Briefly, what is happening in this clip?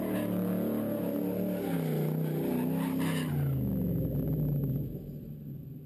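Car engine revving hard, its pitch rising and falling again and again.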